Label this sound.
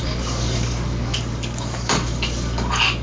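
cutlery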